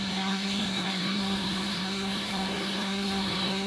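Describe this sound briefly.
Husqvarna 445 two-stroke chainsaw running at full throttle, its chain cutting through a thick log.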